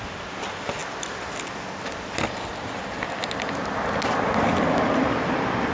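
Outdoor background noise with a passing vehicle swelling and fading in the middle, and a few sharp clicks.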